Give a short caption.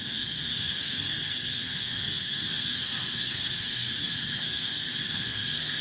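A steady chorus of insects: a continuous high-pitched drone that holds its level without a break.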